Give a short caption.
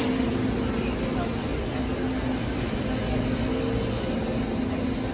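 Busy indoor store ambience: a low mechanical hum that fades in and out, with the background voices of people at the tables.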